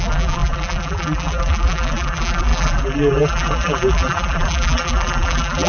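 Steady wind and rain noise on the microphone, with faint distant voices a little past halfway. Right at the very end, a sharp crack of a golf club driving a ball off the tee.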